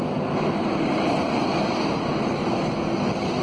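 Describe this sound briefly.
Scania K230UB city bus underway, heard from inside the passenger cabin: its Scania DC9 diesel running with the radiator fan howling over steady road noise. The howl holds a few tones that drift slightly up and down in pitch.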